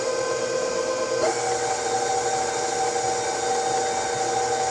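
Electric stand mixer's motor running steadily with a whine, mixing a wet, shaggy whole-wheat bread dough. Its tone shifts up once about one and a half seconds in.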